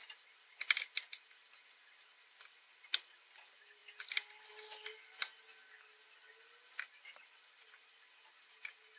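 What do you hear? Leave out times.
Irregular sharp clicks and taps of fine metal tweezers picking up tiny surface-mount LEDs off a hard tabletop and setting them onto a circuit board, a few of them louder than the rest.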